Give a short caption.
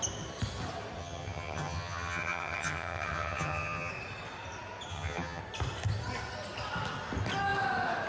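Indoor volleyball play: the ball being struck and hitting the hardwood court in repeated sharp smacks, mixed with players' shouts and calls, all echoing in a large hall.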